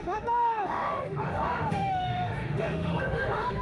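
A crowd of protesters shouting at close range, many voices overlapping, with a car engine running close by underneath.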